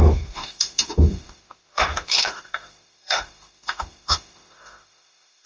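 Irregular clicks and knocks of hard plastic and metal parts being worked by hand at a Husqvarna 455 Rancher chainsaw's carburetor and throttle linkage, as the linkage pins are popped out of their rubber boots. About ten in all, the loudest near the start.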